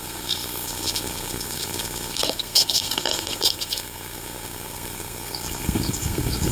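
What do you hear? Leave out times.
Hands handling a small freshly caught fish close to the microphone.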